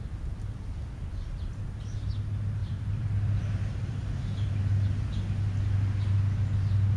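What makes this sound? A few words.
engine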